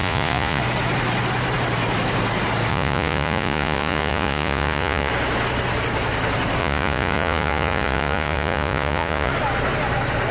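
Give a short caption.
Heavy diesel engines of dump trucks and a wheel loader idling close by: a steady low engine drone that holds through the whole stretch.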